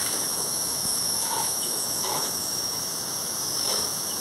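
Insects chirring steadily in a continuous high pitch.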